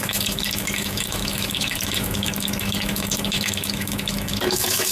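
Whole spices (bay leaves, cinnamon stick, cardamom, green chili) frying in hot oil in a nonstick saucepan: scattered small crackles and pops. Near the end the sizzle turns louder and steadier.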